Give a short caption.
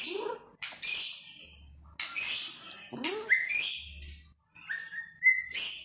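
White-rumped shama singing loud, varied phrases of whistles, rapid chirps and sliding notes, with short pauses between phrases.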